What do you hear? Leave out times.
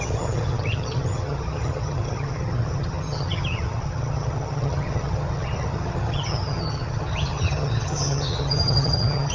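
Birdsong ambience: scattered short chirps and whistled calls from small birds.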